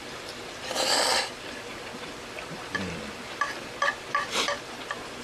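Sounds of eating at the table: a short scraping rush about a second in, then about five quick light clicks and taps, as of utensils on a dish.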